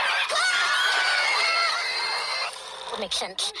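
A girl screaming in fright: one long, high, held scream lasting about two and a half seconds, after which it drops away.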